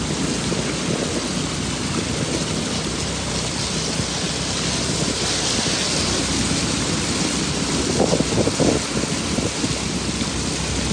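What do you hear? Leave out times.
A vehicle's engine running as it drives.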